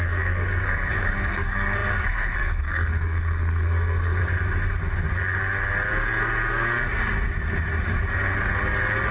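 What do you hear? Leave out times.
Rotax Max 125 cc single-cylinder two-stroke kart engine at racing speed, heard from on board, its pitch climbing along the straights and dropping as it slows for the corners, several times over.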